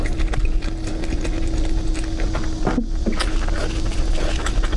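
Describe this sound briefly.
Close-miked eating sounds: wet chewing, lip smacks and slurping of saucy food, with many irregular sharp mouth clicks over a steady hum.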